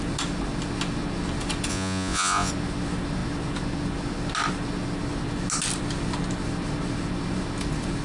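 Sharp light clicks of a Phillips screwdriver and small metal screws while the casing is unscrewed from a 2.5-inch laptop hard drive and the screws are set down on the laptop's underside. About five clicks, the loudest about two and a half seconds in and two close together near six seconds, over a low steady hum.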